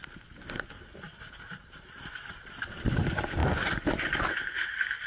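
Clicks and rattles of a wire crab pot full of crabs being handled on a boat deck. About two and a half seconds in, a louder low rumble and a steady hum come in.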